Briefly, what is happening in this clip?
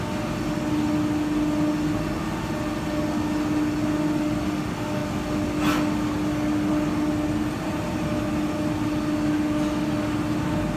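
SW BA 422 CNC horizontal machining center cutting a metal workpiece under flood coolant: a steady hum over the hiss of coolant spray.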